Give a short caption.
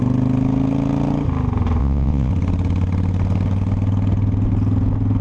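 Cruiser motorcycle engine pulling away from a stop, its pitch climbing steadily under acceleration.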